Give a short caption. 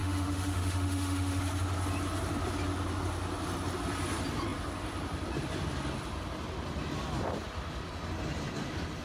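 BNSF freight train passing close by.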